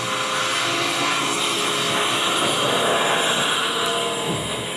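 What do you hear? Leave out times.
Vacuum running with a steady rush while the CNC router's spindle spins up.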